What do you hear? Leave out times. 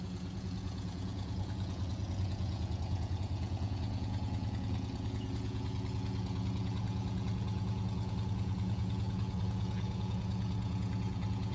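1958 Plymouth Belvedere's 318 V8 with a four-barrel carburettor idling steadily after a cold start.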